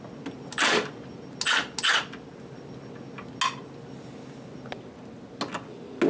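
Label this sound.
impact wrench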